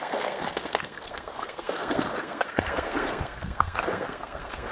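Soft splashing and rustling of water and reeds in a shallow marsh, with scattered small clicks and a low rumble coming in about three seconds in.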